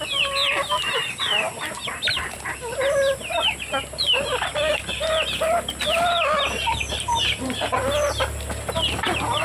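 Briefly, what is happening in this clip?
A flock of chickens clucking and calling continuously as they feed.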